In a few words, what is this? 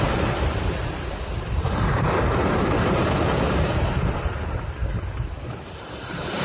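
sea waves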